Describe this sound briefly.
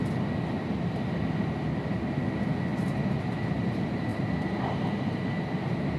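Tohoku Shinkansen train running at high speed, heard inside the passenger car.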